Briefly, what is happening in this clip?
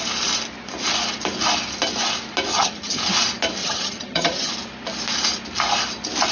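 Roasting coffee beans being stirred with a wooden spatula in a dry pan: irregular scraping and rattling of the beans against the pan in short strokes with pauses between. The beans are kept moving so they roast evenly and don't burn.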